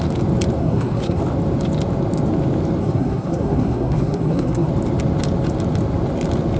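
Two cats eating from plastic trays, with irregular small clicks of chewing and licking. A steady low hum runs underneath.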